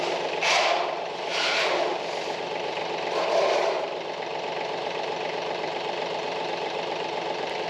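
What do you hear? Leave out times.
Compact tractor's engine running steadily at idle while its loader boom holds a metal roof panel.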